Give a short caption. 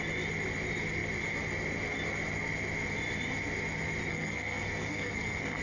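A steady high-pitched trill or whine with a low hum beneath it, unchanging throughout.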